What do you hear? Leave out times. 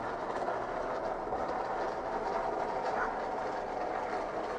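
Distant dogs barking.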